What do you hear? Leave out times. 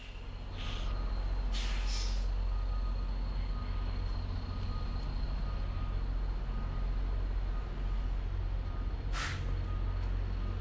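Semi tractor's diesel engine idling steadily, with several short hisses of air from its air brakes.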